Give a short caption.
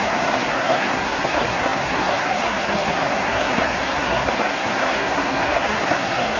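A shallow rocky creek running over stones and small riffles: a steady rush of water with no breaks.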